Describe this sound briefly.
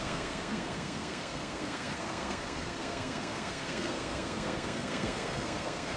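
Steady rushing noise of surf on a rocky shoreline.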